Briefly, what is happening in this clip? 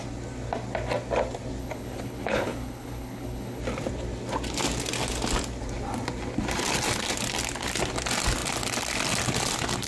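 Clear cellophane bags of plastic toy pieces crinkling in bursts as they are handled and pulled out of a cardboard box.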